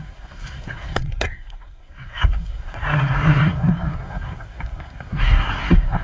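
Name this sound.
wind and water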